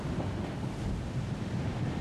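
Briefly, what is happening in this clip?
Wind rushing over the microphone and the steady rumble of the passenger train's coaches running at speed over the rail bridge, with a few faint clicks of the wheels over the rails.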